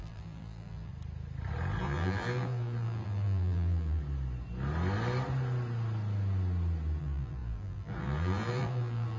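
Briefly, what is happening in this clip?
Mercedes W205 C-Class engine revved in short blips through an aftermarket cat-back exhaust with valvetronic valves.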